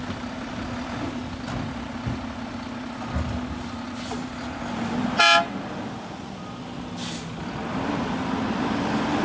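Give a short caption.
Mack LR garbage truck's engine idling.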